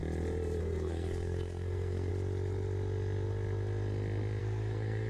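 Small 50cc youth off-road vehicle engine running steadily while being ridden, its pitch rising and dipping slightly about half a second in. The sound cuts off abruptly near the end.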